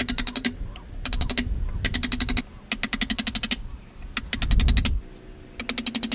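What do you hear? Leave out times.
A wooden mallet strikes the handle of a wood chisel in quick runs of blows with short pauses between them. Each blow drives the chisel into a block of wood to chop out a joint.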